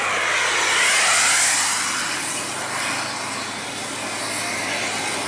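Tour bus driving past close by and pulling away: engine running with a whooshing hiss and a whine that dips and then rises in pitch, loudest about one and a half seconds in, then easing off.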